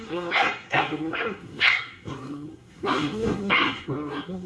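Six-week-old German Shepherd puppies play-fighting, giving a quick series of short barks and yips, several a second, with a brief lull a little past halfway.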